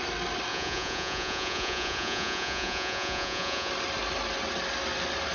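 iRobot Roomba 677 robot vacuum running across a tile floor after starting a cleaning cycle: a steady whir with a faint steady whine underneath.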